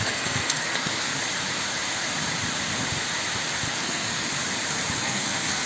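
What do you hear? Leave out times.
Heavy rain pouring steadily onto leafy trees, an even hiss of a downpour with no let-up.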